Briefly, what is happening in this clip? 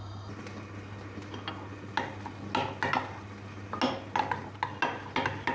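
Metal spoon clinking against a ceramic cup in quick, irregular runs of strokes while eggs are beaten, over a steady low hum.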